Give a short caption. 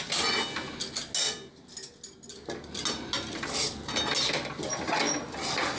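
Metal spoon scraping and clinking against a wok in irregular strokes as puffed rice is stirred into hot jaggery syrup.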